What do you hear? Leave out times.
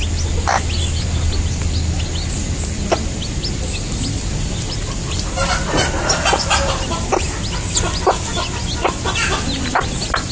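Hen and chicks feeding.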